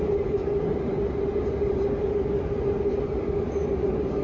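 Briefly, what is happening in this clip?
An 81-717/714 metro train running through a tunnel, heard from inside the car: a steady loud rumble of wheels on rails.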